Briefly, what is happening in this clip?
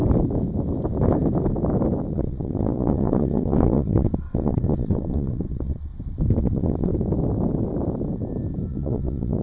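Dogs' paws pounding and crunching over frozen grass and dry leaves as several large dogs gallop in play, with a quick rhythm of footfalls.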